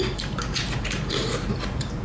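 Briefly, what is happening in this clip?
Close-up eating sounds from bowls of pho noodle soup: soft chewing and slurping, with scattered clicks of spoons and chopsticks against ceramic bowls.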